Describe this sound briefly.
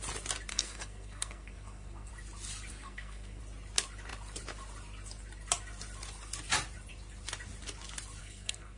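A plastic seasoning sachet crinkling as it is handled and snipped open with scissors, with scattered light clicks and rustles.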